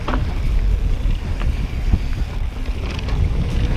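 Wind buffeting a chest-mounted camera microphone as a mountain bike descends a dirt singletrack at speed: a steady low rumble, broken by a few sharp clicks and knocks from the bike over the trail.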